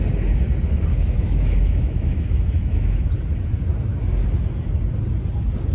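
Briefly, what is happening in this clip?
Freight train tank cars and covered hoppers rolling past, a steady low rumble of steel wheels on rail that slowly gets quieter.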